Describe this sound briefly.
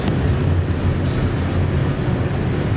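KTM-31 (71-631) tram running along the track, heard from the driver's cab: a steady rumble of wheels and running gear, with a few light clicks.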